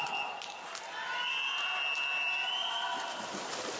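Murmur of a crowd in an indoor swimming arena. From about one and a half seconds in, a single steady high whistle sounds for nearly two seconds: the referee's long whistle calling the backstroke swimmers into the water.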